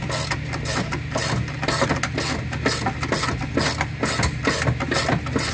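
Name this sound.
ratchet wrench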